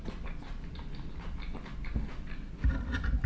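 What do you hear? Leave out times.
Close-miked chewing of soft seafood and salad: irregular wet mouth clicks and smacks.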